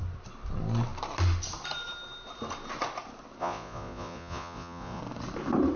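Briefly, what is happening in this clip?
Clicks, knocks and rustles of trading cards and hard plastic card holders being handled on a table.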